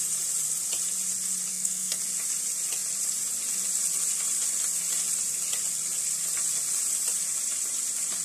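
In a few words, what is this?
frying food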